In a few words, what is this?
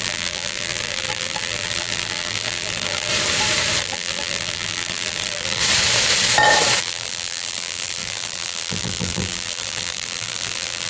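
frying food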